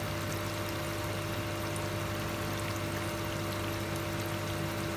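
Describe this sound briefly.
Sweet potato chunks deep-frying in a stainless steel pot of oil.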